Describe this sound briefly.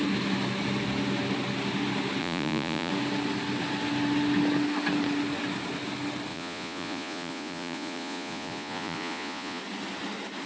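Mini excavator's diesel engine running under hydraulic load as the bucket digs through an earth dam, with water rushing through the breach.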